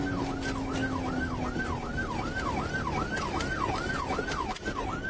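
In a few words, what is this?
police siren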